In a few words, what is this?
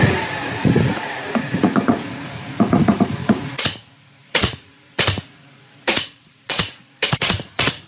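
knocking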